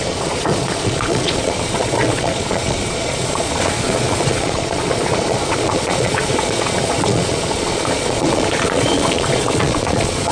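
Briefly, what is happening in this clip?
Pot of thick Jamaican red peas soup bubbling at a steady boil, with a few sharper pops and clicks scattered through it.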